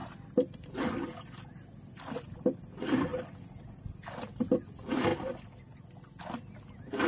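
Paddle strokes on a small boat, four in a steady rhythm about every two seconds: each is a sharp knock of the paddle against the hull followed by the swish of the blade through the water.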